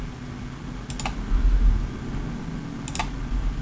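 Computer mouse clicks, two short double clicks about two seconds apart, placing points of a spline. A soft low thump, the loudest sound, comes near the middle.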